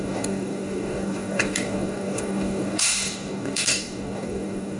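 Nichols Stallion 32 cap pistol firing: a couple of light mechanical clicks, then about three seconds in a single sharp, pretty loud bang as an old stick-em cap on the second cartridge goes off after a misfire. Two more sharp clicks follow close together less than a second later.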